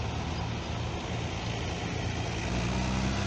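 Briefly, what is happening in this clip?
A line of old farm tractors driving past one after another, their engines running steadily.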